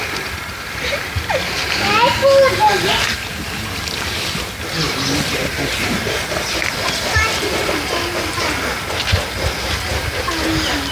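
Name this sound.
voices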